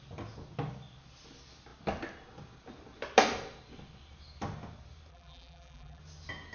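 A few scattered knocks and clunks from handling a stand mixer as its tilt head is lowered onto the bowl. The loudest is a sharp clack about three and a half seconds in.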